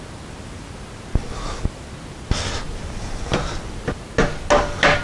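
Rubber mallet tapping a knurled hinge pin into the stainless steel door of a Napoleon Prestige 500 grill cabinet, driving it in until the knurling is seated. There are a few scattered light knocks, then about two-thirds of the way in a quick run of taps, about four a second, each with a slight metallic ring.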